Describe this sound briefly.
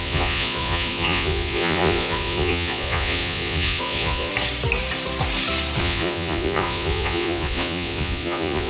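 Chicken wings sizzling in a hot wok, stirred and turned with a wooden spatula that scrapes across the pan over and over.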